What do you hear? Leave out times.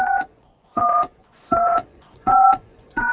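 Touch-tone (DTMF) keypad beeps.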